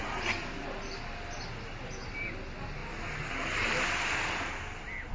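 Sea waves washing onto the shore, with one wash swelling up and fading away about halfway through.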